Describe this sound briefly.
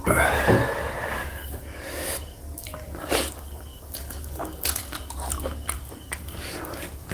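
Close-miked chewing and wet mouth smacks of a person eating pork ribs curry and rice by hand.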